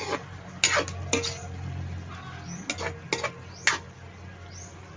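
A metal ladle stirring vegetables in a large aluminium wok, knocking and scraping against the pan in a handful of sharp clanks, about a second in and again around three to four seconds in.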